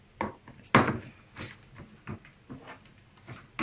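Plastic filter cartridges and tubing of an RO water purifier being handled and fitted: a run of short plastic knocks and clicks, the loudest about a second in.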